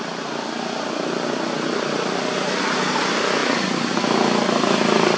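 An engine droning steadily and growing louder, as a motor vehicle or aircraft passes.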